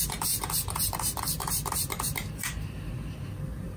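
A pump mist spray (MAC Fix+) spritzed onto the face in a quick run of short sprays, about six a second, stopping about two and a half seconds in.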